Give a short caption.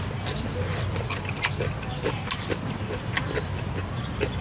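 A person eating with wooden chopsticks: irregular sharp clicks of chopsticks against a plate, with chewing and lip smacks, over a steady low hum.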